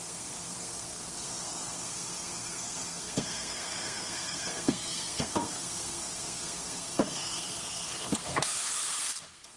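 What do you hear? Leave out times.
Kitamura MYCENTER 0 vertical machining center running through a looped program with tool changes: a steady running noise broken by sharp clicks and clunks.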